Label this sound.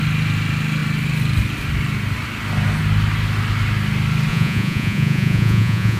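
engine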